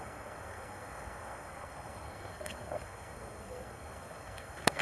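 A plastic water bottle filled with dry ice and water, fogging, handled at the neck: a quick cluster of sharp plastic clicks near the end, over a steady background hiss. There is no explosion.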